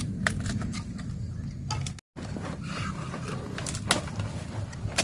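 Handling noise as a bamboo skewer is pushed through a whole red pacu lying on a banana leaf: rustling and rubbing with a few sharp clicks and crackles. The sound cuts out for a moment about two seconds in.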